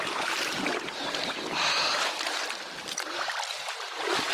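Splashing and sloshing of shallow, muddy pond water as a person wades through it in chest waders chasing fish, with a louder splash about two seconds in.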